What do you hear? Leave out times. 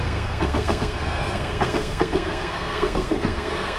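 Container freight train passing at close range.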